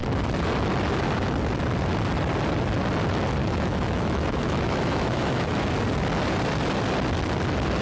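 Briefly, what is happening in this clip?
Loud, steady wind rush on the microphone of a phone held by a rider at speed on a motorcycle, mixed with road and vehicle noise.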